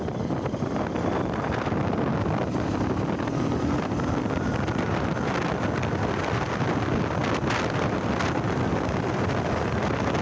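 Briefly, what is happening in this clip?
Wind buffeting the microphone on a moving motorcycle, a loud steady rush with the engine running underneath.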